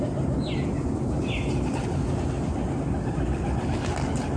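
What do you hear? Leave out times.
A flock of pigeons flapping their wings as they take off and land, faint over a low steady background rumble.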